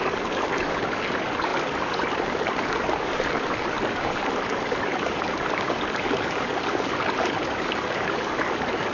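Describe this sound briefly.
Shallow river rushing steadily over stones, an even, continuous water noise.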